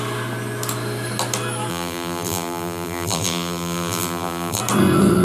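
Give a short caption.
A few scattered computer-key clicks, several in quick pairs, over a steady low electrical hum.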